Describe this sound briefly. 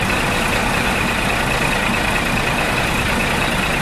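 Toy tractor pulling a loaded trailer.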